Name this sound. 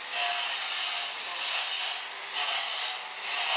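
scraping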